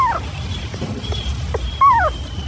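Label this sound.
monkey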